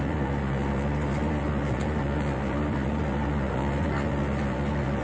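An engine on a boat running steadily: a low, even drone that holds one pitch throughout.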